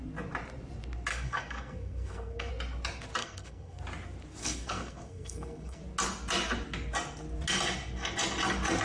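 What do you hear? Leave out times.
Irregular metal clicks, clinks and knocks of a hand tool working the screws that hold a barber chair's metal footrest, as they are tightened down hard.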